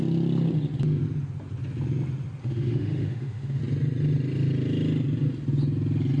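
An engine running steadily close by, a low, evenly pulsing sound that eases a little around one and a half to two and a half seconds in.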